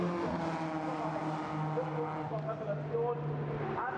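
Racing car engines at speed, passing behind the catch fence. They hold a steady pitch, then fall in pitch during the second half as a car goes by.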